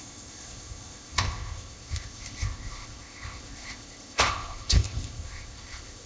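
Fried churro rings being pressed and rolled in granulated sugar on a metal tray and set down by hand: a few soft thuds and gritty scrapes at irregular intervals, the loudest about four and a half seconds in.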